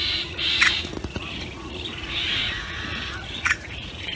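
Yellow-headed blackbird calling: a faint series of harsh, buzzy rasps, with a couple of short clicks in between.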